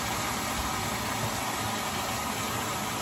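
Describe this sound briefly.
Bathroom tap running into a sink.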